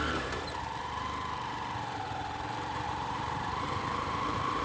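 Motorcycle engine running steadily while riding over a rutted dirt track. Its whine dips about half a second in, then rises slowly as it picks up speed.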